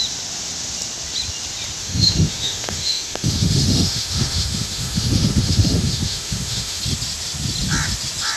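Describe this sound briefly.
Weaver birds at their nesting colony chirping: a steady run of short high chirps.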